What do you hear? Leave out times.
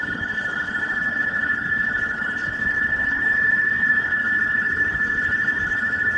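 Railway station platform departure bell ringing continuously as an electric bell.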